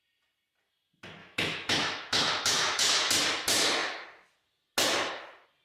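A hammer nailing the stair-nosing trim onto a wooden stair tread: a quick run of about eight sharp blows, roughly three a second, starting about one and a half seconds in, then a single further blow about five seconds in.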